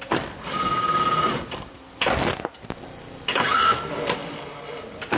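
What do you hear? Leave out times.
Model F1-DC semi-automatic screen printer cycling through bat prints.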